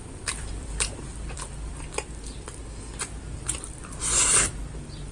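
Close mouth sounds of a man eating rice and tuna in coconut sauce by hand: soft, wet chewing clicks and smacks about every half second. A louder, longer smack comes about four seconds in, as he takes another handful into his mouth.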